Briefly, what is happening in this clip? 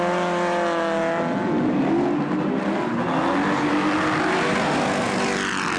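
Rally cars, among them Subaru Imprezas with their flat-four engines and a Mercedes-Benz CLK, driven hard one after another on a dirt track. The engines rev up and down, rising and falling in pitch, with some tire noise as the cars slide through the corners.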